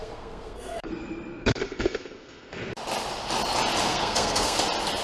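A few sharp cracks of airsoft gunfire, bunched together about two seconds in. The rest is a steady rustling hiss of the player's gear and clothing as he moves, loudest in the last couple of seconds.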